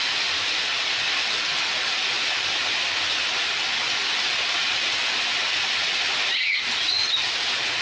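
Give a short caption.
Heavy rain beating steadily on a concrete yard and roof, with runoff pouring off the roof edge and splashing onto the ground.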